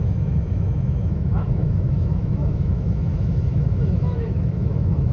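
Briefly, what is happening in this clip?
Metro train running along the track with a steady low rumble of wheels and running gear, heard from inside the front of the train.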